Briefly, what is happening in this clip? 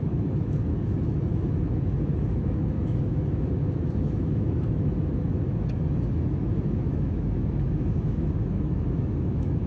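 Steady low rumble of engines and rushing air inside the cabin of an Airbus A321-200 on approach, with a faint steady hum and a few light clicks.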